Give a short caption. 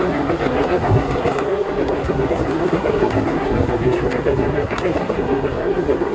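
Large-scale garden railway train rolling past on its track: a steady rumble of wheels with scattered light clicks.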